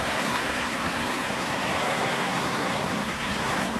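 Fast water gushing and splashing steadily over a net and plastic sheet, churning around a hand held in the flow.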